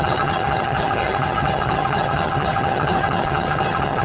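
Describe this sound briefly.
Gardner 3LW three-cylinder marine diesel running steadily at idle on a test stand, with an even, rapid firing beat and some rattle.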